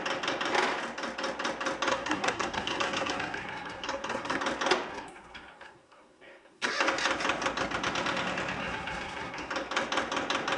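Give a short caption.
Yanmar YM155D tractor's two-cylinder diesel fires up at once and runs with a fast, even diesel clatter.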